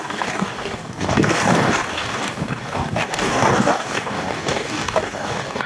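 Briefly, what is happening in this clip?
Paddle splashes and choppy water slapping an inflatable kayak, with wind noise.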